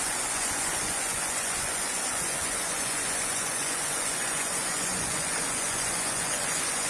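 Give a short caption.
Heavy rain falling steadily in a thunderstorm: an even, unbroken hiss of rain on roofs and pavement.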